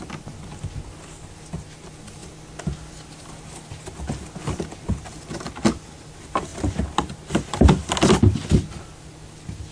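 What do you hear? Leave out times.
Kittens' paws stepping and clawing on the top of a corrugated cardboard scratcher: irregular soft taps and scrapes.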